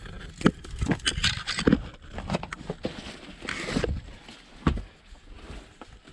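Dry branches and leafy twigs rustling, with irregular twig cracks, knocks and scrapes, as someone pushes through brush at close range.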